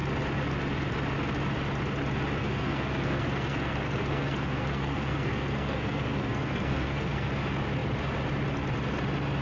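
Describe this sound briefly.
Aircraft engine and propeller running steadily, heard from a camera on board in flight: an unbroken low hum that does not change in pitch.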